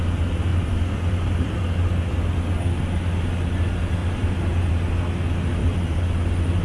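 Cessna Caravan's single Pratt & Whitney PT6A turboprop engine and propeller running steadily in flight, heard inside the cockpit as a deep, even drone under a constant rush of air.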